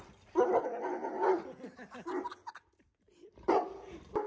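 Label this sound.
dog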